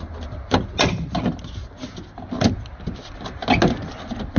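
Plastic push fasteners of a 2013 Jeep Compass liftgate side trim panel snapping loose as the panel is pulled off by hand: several sharp clicks and snaps.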